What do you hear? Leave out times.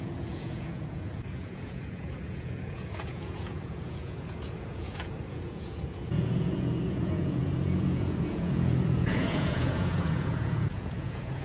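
Street ambience: a steady low rumble of passing and idling vehicle engines, with a few sharp clicks and clatters.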